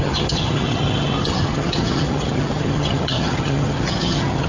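A person chewing crispy fried baby duck egg with the mouth closed: wet chewing with a few short, sharp crunchy clicks, over a steady low background noise.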